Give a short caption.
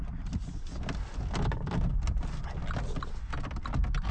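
Irregular plastic clicks and knocks as the dashboard trim around a Mini Clubman's round centre display is pressed and tapped back into place.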